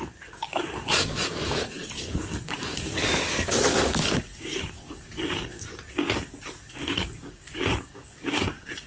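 Miniature donkey chewing hay close up: crisp crunching bites and the rustle of dry hay, settling in the second half into a steady chew of about three crunches every two seconds.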